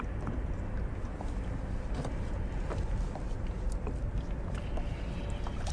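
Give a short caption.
Wind on the microphone and water lapping at a small boat's hull.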